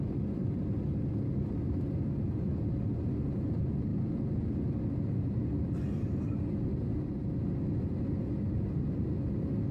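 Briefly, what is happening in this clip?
Passenger airliner in flight.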